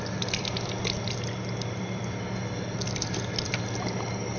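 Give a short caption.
Water running from a tap into a sink basin and splashing over hands and a forearm as they are washed, with a few brief splashes now and then.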